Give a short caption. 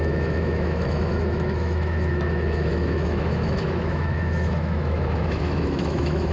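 Takeuchi TL250 compact track loader's diesel engine running steadily under load while its hydraulic brush cutter mows through brush and wet grass.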